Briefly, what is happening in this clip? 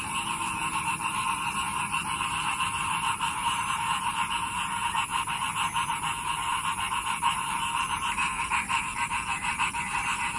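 A dense chorus of many frogs calling at once, a continuous pulsing drone that holds steady throughout, with a thin steady high-pitched band above it.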